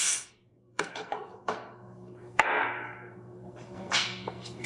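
A tire's beads being seated on its wheel: a spray hiss, a knock, then a sharp crack about two and a half seconds in, followed by a rushing noise that fades over about a second, and another short rush near the end.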